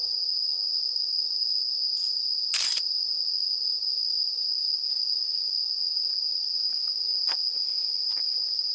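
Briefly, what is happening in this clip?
Steady, high-pitched chorus of night insects.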